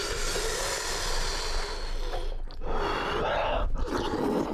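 Close-miked eating sounds of tearing apart and sucking meat from a sheep's head in chili sauce: two long noisy stretches, the second starting after a short break about halfway through.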